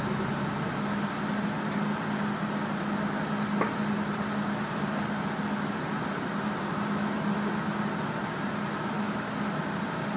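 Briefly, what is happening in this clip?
Steady cabin noise inside a Kanachu city route bus: the engine running with a constant low hum, and a broad rumble of running noise around it.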